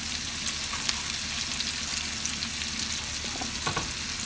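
Onions sizzling steadily in vegetable oil and butter in a frying pan, with light rustling and small clicks as handfuls of chopped cabbage are pushed into the pan.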